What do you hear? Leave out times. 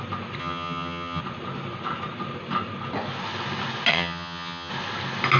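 Chopped onions sizzling in a stainless steel pot on a gas stove.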